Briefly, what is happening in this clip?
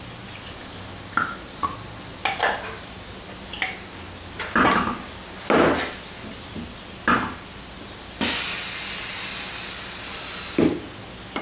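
Irregular metal clicks and clinks of a wrench and fork parts being handled as the air-chamber cap of a RockShox Boxxer fork leg is fitted and wrenched.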